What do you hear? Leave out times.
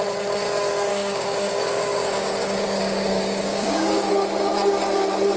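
Electric blender running steadily with a stainless-steel jar, blending egg, milk, butter and torn sweet potato leaves into a liquid.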